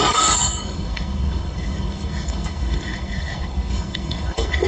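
Steel kitchen vessels clinking against each other, a few ringing knocks in the first half-second, then faint taps over a low steady hum.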